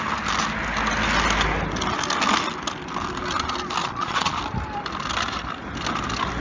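Small child's bike with training wheels rolling over rough tarmac, rattling and clicking steadily, mixed with rumble and knocks from the moving phone.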